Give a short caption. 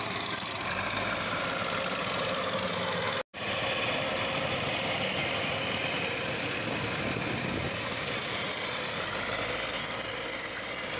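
Caterpillar 424B backhoe loader's diesel engine running steadily under load as the front bucket pushes red soil and rock.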